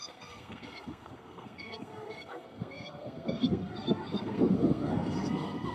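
Electric RC speedboat running fast across the water, its brushless motor (a 1650 kV 4090 on 6S) whining with a pitch that rises and falls, louder from about three seconds in as it passes closer. Repeated short bird calls in the first half.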